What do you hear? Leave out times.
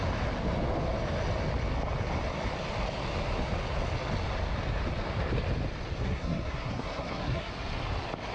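Dirt bike riding down a long, steep dirt track, its engine running steadily under heavy wind buffeting on the microphone.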